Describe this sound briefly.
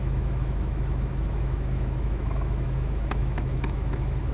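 Steady low rumble of a motor vehicle engine running at idle.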